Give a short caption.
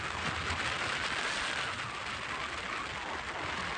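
Wind rushing over the microphone of a motorcycle riding at speed, an even roar that swells and eases unevenly, with road and engine noise underneath.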